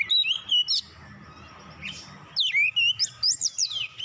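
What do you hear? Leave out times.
Oriental magpie-robin singing.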